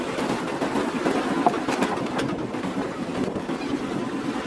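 A dense mass of small fish thrashing and splashing at the surface inside a fishing net drawn up against a boat: a steady rushing of water with a few sharper splashes.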